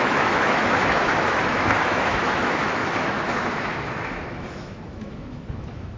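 Large concert-hall audience applauding, the clapping dying away over the second half.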